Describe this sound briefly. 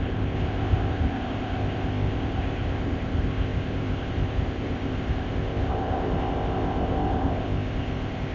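Hankyu 6300 series electric train running at speed, heard from inside the passenger car: a steady heavy rumble with a thin whine that slowly drops in pitch. There is an occasional rail-joint click.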